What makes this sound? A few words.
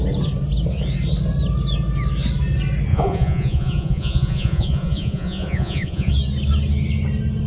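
rooster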